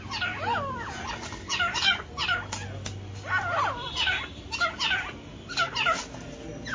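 Grey francolins calling: short bursts of quick, sweeping calls repeated about once a second.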